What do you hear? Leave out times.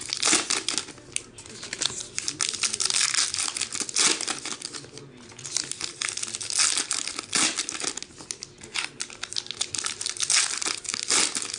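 Foil wrappers of Topps Heritage baseball card packs crinkling and tearing as the packs are opened by hand, along with the cards being handled. It comes as an irregular string of rustling bursts.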